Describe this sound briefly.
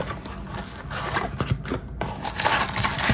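Packaging of a 2023 Bowman retail blaster box of baseball cards being torn open and handled: scattered crinkles and ticks.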